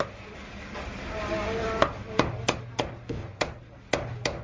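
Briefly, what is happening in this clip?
Heavy Chinese cleaver chopping marinated goose into slices on a thick round wooden chopping block.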